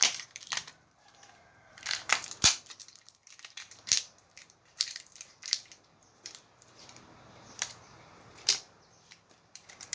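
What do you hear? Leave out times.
Stack of pleated paper baking cups rustling and crinkling as they are handled and pulled apart, in irregular short crackles.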